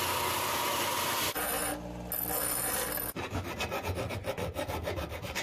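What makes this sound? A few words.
metal tools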